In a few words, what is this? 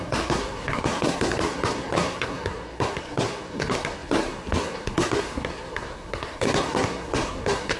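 fireworks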